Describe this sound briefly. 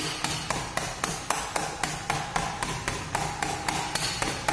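A small hammer tapping on a plastic car bumper to work out a deformation in the plastic.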